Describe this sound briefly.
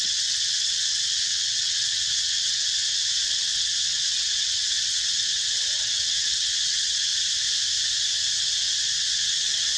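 A steady, high-pitched insect chorus, with a few faint clicks now and then.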